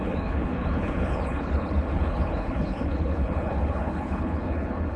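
Boeing KC-135T Stratotanker's four CFM56 (F108) turbofan engines climbing away after takeoff: a deep, steady jet rumble, slowly fading as the aircraft recedes.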